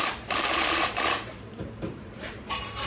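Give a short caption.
Cordless drill run in short trigger pulls: two brief whines that rise in pitch and fall away.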